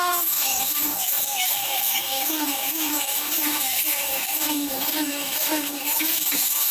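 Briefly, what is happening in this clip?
Handheld rotary tool with an abrasive cut-off disc grinding lines into a steel hammer head: a high motor whine that wavers in pitch as the disc bites, over a grinding hiss.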